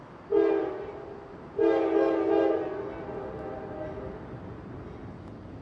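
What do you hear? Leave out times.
Norfolk Southern diesel locomotive's air horn sounding a short blast.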